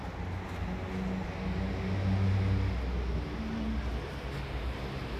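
A vehicle engine running close by: a low hum with a shifting pitch that grows louder about two seconds in, then eases off again.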